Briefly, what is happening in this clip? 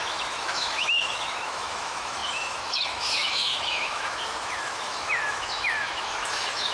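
Birds chirping and calling many times, short high notes and quick downward whistles, over a steady background hiss.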